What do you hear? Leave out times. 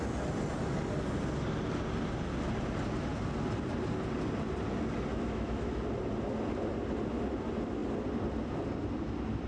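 InterCity 125 high-speed train with Class 43 diesel power cars moving past at low speed: steady diesel engine drone and wheels running on the rails.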